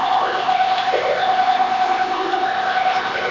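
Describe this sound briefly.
CC 201 diesel-electric locomotive (a GE U18C) pulling a passenger train slowly out of a station, the running of the train under a steady high-pitched whine that holds without a break.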